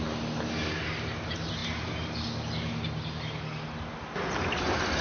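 Outdoor ambience: faint bird chirps over a steady low hum. About four seconds in the hum drops away and a steady hiss takes over.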